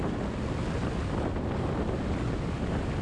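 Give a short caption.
Steady wind rush over the microphone of a GoPro action camera on a moving car, with road noise underneath.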